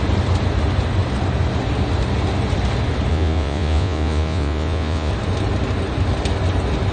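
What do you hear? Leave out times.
Chickens sizzling on a smoker's hot grate as barbecue sauce is brushed on, over a low steady hum.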